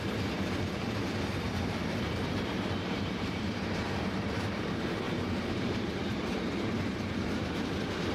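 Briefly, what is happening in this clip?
Container freight train's wagons rolling past on the track beside the platform.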